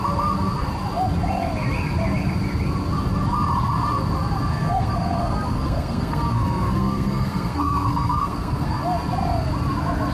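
Wild birds calling over and over with short, curving notes, several at a time, over a low rustling and brushing of undergrowth as someone pushes through it on foot.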